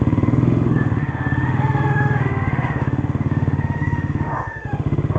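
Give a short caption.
Motorcycle engine idling with an even, pulsing beat.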